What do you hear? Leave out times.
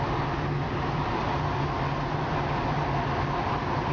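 Car driving along a town street, heard from inside the cabin: a steady low engine hum with road noise.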